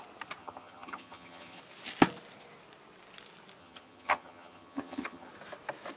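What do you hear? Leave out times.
Honeybees buzzing over an open hive. The colony's hum is really loud, which the beekeeper takes as a probable sign that it is queenless. Over the hum come scrapes, clicks and knocks of a hive tool and wooden frames being pried loose and lifted.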